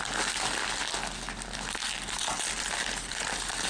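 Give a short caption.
Printed paper blind bag being crinkled and worked open by hand.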